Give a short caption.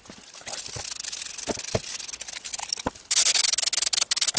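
A stiff brush scrubbing an Onan generator carburetor body, with a rough scratching sound in three long stretches and small clicks and knocks between them.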